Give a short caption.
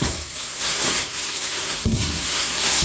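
Plastic packaging crinkling and rustling as parts are pulled out of a cardboard box.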